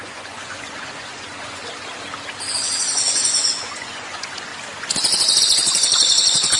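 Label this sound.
songbird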